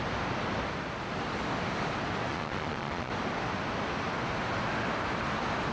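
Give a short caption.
The swollen Arno rushing over a river weir, a steady noise of churning water.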